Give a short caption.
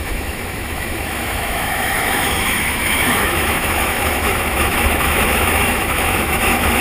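Wind rushing over the microphone of a camera mounted on a moving bicycle, with the tyres running on tarmac.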